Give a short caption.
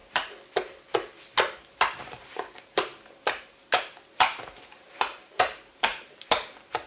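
Homemade borax-free slime being squished and folded by hand.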